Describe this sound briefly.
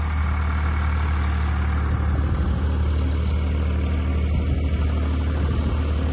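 Tractor's diesel engine running steadily with a low drone as it pulls a seed drill through crop stubble.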